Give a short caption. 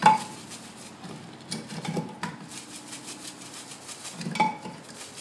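Lemon pepper seasoning shaken from a plastic shaker bottle onto raw chicken in a ceramic slow-cooker crock: a faint repeated rattling hiss, with a few sharp knocks that ring against the crock.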